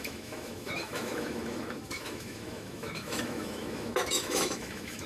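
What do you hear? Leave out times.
A hot axe head forged from leaf-spring steel, held in tongs and swished through a trough of water, sizzling and splashing in uneven bursts as the blade is quenched.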